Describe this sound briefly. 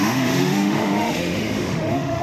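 Motocross dirt bike engines revving up and down over and over as the bikes race over the jumps of a dirt track, with people's voices mixed in throughout.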